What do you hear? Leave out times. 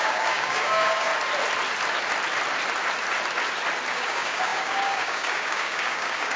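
Audience applauding steadily after a talk, starting just after the last words, with a few brief whoops over the clapping.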